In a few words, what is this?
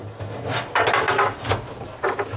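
bleep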